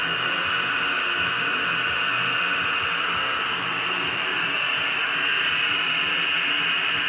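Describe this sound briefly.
Lockerbie pottery wheel running, a loud, steady mechanical whine over a hiss with no change in speed.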